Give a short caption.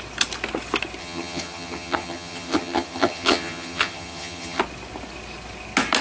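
Hard plastic clicks and knocks, irregular, as a Fisher-Price Imaginext Batman Command Center toy and its remote are handled and the remote is hooked onto its mount.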